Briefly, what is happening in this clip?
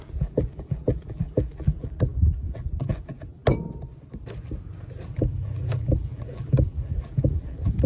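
Hands kneading and pressing balls of wheat dough on a wooden board.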